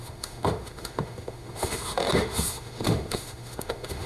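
Plastic snap clips of a Kunist mesh grille insert being pushed into a Tesla Model 3's lower front air inlet. There are a few sharp clicks a second or so apart, the loudest a little past halfway, as the clips seat in the existing plastic.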